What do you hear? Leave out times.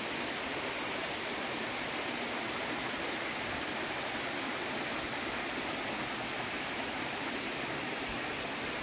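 Steady rush of a rocky forest stream.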